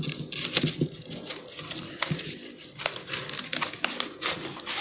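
A sheet of A4 paper rustling and crinkling as it is folded and pressed around rolled-paper tubes, with irregular light clicks and taps.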